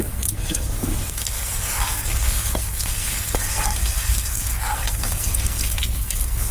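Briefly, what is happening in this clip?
Water running from a garden hose spray nozzle onto a poodle's legs and the wet concrete under it, a steady hissing spray with splashing as the dog is rinsed.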